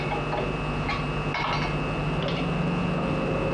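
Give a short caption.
Metal clicks and clinks of an axe and the clamp of an axe grinding jig being handled and adjusted.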